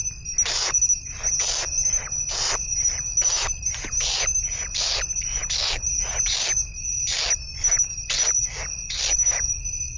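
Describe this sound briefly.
Insects calling steadily.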